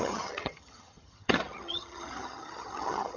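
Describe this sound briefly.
Skateboard wheels rolling over a concrete bowl, with sharp clacks of the board striking the concrete.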